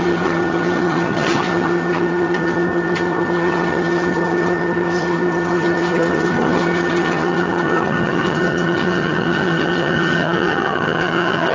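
Inside an E233 series electric train: a steady electrical hum with several fixed tones from the onboard equipment. About eight and a half seconds in, whines that glide up and down in pitch join in and the sound grows louder near the end, as the traction inverter comes on.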